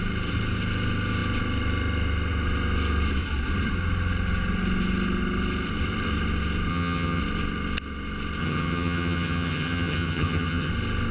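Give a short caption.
A motor vehicle's engine running while driving.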